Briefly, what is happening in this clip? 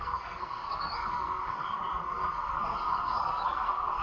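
Outdoor bush ambience.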